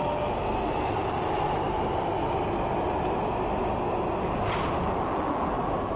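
London Underground 1996 Stock Jubilee Line train coming to a stand at the platform. The falling whine of its motors dies away in the first half second, leaving a steady rumble, and a sharp click about five seconds in as the train and platform screen doors open.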